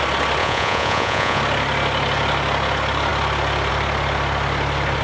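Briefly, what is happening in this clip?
Fire truck engine idling steadily with a low, even hum.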